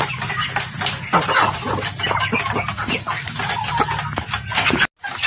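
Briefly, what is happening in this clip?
A flock of chickens clucking as they feed, mixed with many short clicks.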